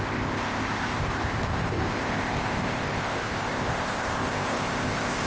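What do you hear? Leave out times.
Milan Metro line M1 train running underground, heard from inside the car: a steady, loud noise of wheels on rails, with a low motor hum that shifts in pitch as the train moves.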